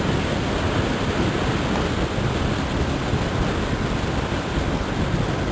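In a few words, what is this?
noise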